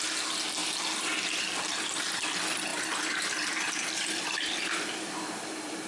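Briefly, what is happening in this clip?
Milky water-kimchi brine poured steadily from a bowl onto stonecrop greens in a glass container, splashing and trickling.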